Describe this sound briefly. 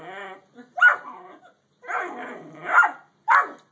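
Dogs squabbling over a bone.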